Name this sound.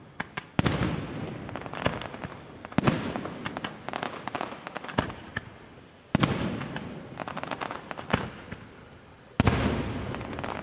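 fireworks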